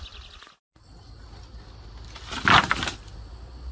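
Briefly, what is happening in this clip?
Outdoor countryside ambience.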